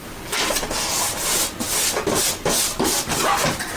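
Hands pressing and rubbing a paper shipping label flat onto a cardboard box: a run of dry rubbing and scraping strokes that starts about half a second in.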